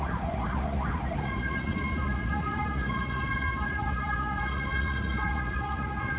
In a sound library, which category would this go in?
Soundscapes > Urban